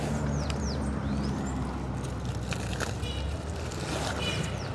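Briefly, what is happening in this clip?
Aluminium foil crinkling in short crackles as a wrapped sandwich is handled and opened, over a steady low hum of street traffic, with a few bird chirps.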